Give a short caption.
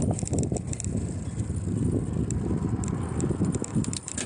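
Wind buffeting the microphone of a moving bicycle rider, with scattered light clicks and rattles.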